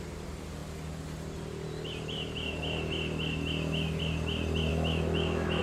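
A bird calling a rapid series of about a dozen short, identical high notes, about three a second, starting a little over a second in. Underneath, a low motor hum grows steadily louder.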